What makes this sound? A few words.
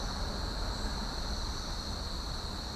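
background noise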